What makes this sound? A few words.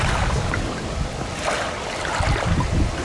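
water waves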